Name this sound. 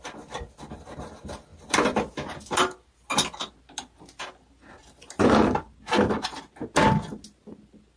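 screwdriver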